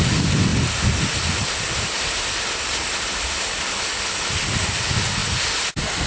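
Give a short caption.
GWR Large Prairie 2-6-2T tank locomotive standing with steam hissing steadily.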